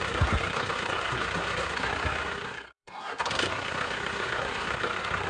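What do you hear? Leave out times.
Steady engine-like running sound, as of a tractor engine, with strong low hum.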